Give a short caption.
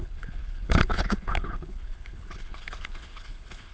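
Rustling and crunching of dry fallen leaves as a player moves and crouches, with wind buffeting the microphone as a steady low rumble. Several sharp cracks stand out.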